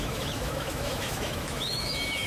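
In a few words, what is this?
bird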